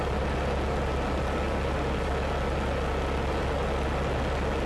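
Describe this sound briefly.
Helicopter in cruising flight: loud, steady drone of the rotor and turbine engine, with a constant high whine over a deep low rumble.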